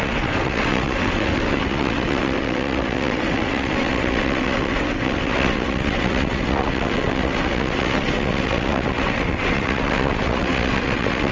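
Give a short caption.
Motorcycle engine running steadily under way, mixed with road and wind noise.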